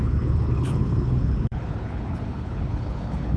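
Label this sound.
ambient noise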